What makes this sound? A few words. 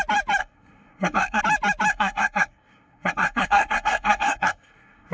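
goose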